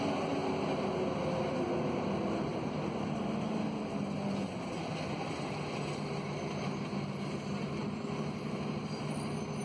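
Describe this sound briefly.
Scania K230UB city bus heard from inside the cabin: its Scania DC9 five-cylinder diesel running with the radiator fan howling.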